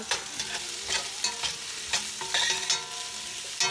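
Sliced red onions sizzling in hot oil in a stainless steel pan as a spoon stirs them, with a series of sharp clinks of the spoon against the pan.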